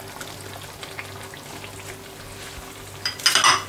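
Chicken pieces frying in oil in a wok with ginger and garlic paste just added: a faint steady sizzle with scattered small crackles over a steady low hum. A short loud clatter comes about three and a half seconds in.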